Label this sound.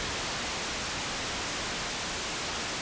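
radio static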